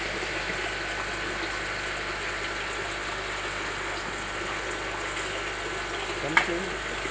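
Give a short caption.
Water running steadily out of a pipe outlet and splashing into a fish tank below, a continuous even stream.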